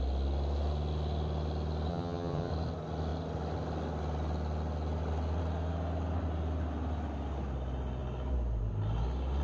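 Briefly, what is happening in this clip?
Dresser 100G track loader's engine running steadily as the crawler loader works the track.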